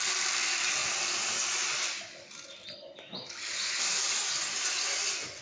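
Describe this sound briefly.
Small toy quadcopter drone's propellers spinning with a steady, hissing whir.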